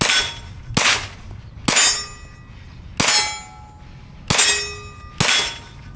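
Six 9mm shots from a Glock 19 Gen 4 fired in a Meta Tactical Apex bullpup carbine kit (16-inch barrel), spaced about a second or a little more apart, each with a brief ringing tail.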